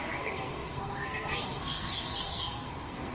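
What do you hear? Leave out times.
Bulbul calling in short bursts of rapid, evenly spaced chirps.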